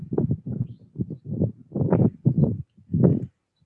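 Muffled, indistinct speech in short syllable-like bursts, low in pitch and lacking clarity, stopping about half a second before the end.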